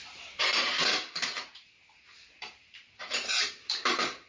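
Metal spoons and chopsticks clinking and scraping against bowls of stew and rice while eating, in two quick bunches of strokes, about half a second in and again near three and a half seconds in.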